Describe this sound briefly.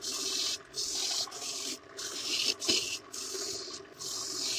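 Homemade electric coconut grater, driven by a reused washing-machine motor, shredding a coconut half: a rasping scrape with each push of the flesh against the spinning grater, over a steady motor hum.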